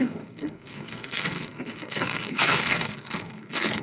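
Clear plastic packaging crinkling and rustling in the hands as an item is unwrapped, in a series of irregular crackly bursts, the loudest just under three seconds in.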